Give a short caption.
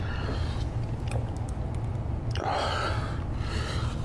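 Close-miked chewing of a breaded fried chicken finger dipped in sauce: crunches and wet mouth clicks.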